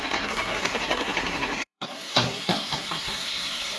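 Farm engine running steadily. About two seconds in the sound cuts out for a moment, then there are a few sharp knocks and the engine runs on a little quieter.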